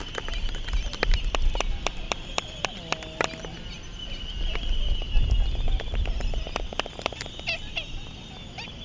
Laysan albatross dancing ... Sand Island ... Midway Atoll ... bird calls ... Laysan albatross ... red-tailed tropic birds ... open lavalier mics on mini tripod ... background noise ... some windblast ... traffic ... voices ...
United States, 16 March 2012